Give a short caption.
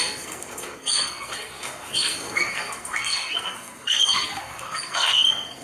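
Australian king parrots calling.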